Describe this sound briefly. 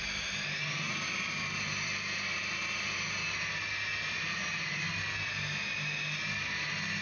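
Rotary car polisher with a foam pad running on clear coat.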